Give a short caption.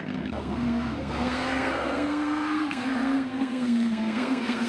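Rally car engine revving hard as it climbs toward the listener. Its pitch rises through several long pulls and drops suddenly at each gear change.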